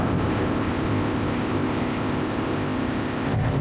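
Steady room background noise, a hiss with a low hum that fades out about one and a half seconds in, during a pause in a man's talk. A short spoken 'eh?' comes near the end.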